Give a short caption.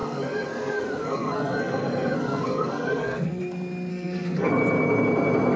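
CNC router's stepper motors whining as the gantry drives the tangential knife through cardboard. The pitch rises and falls in repeated arcs as the head traces curves.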